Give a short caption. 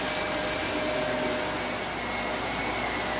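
Shark Navigator upright vacuum running steadily over a shag rug: a constant motor whine and suction roar, with a few faint crackles of grit going up the nozzle.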